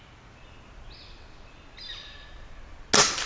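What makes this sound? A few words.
air rifle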